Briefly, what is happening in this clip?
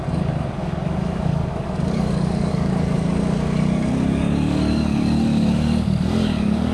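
Motorcycle engine revved up and down several times.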